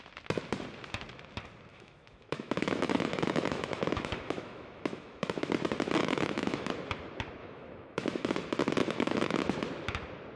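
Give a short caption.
Aerial fireworks display: shell after shell breaking into crackling stars.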